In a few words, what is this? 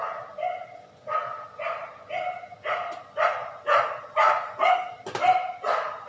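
animal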